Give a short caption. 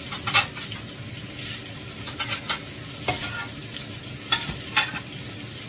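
Wild boar meat frying in margarine and its juices in a cast-iron skillet: a steady sizzle that eases a little early on.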